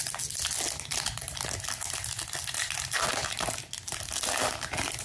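Foil wrapper of a Topps Chrome Platinum baseball card pack being torn open and peeled apart by hand: steady crinkling, with louder rips about three and a half and nearly four and a half seconds in.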